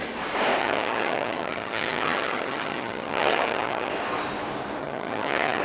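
Rushing whoosh from a Toei 6300-series subway train approaching through the tunnel. It swells and fades four times over a steady background hum.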